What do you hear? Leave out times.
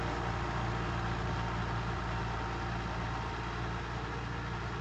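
Fiat 640 tractor's four-cylinder diesel engine running steadily while pulling a disc harrow through a field, slowly fading as the tractor moves away.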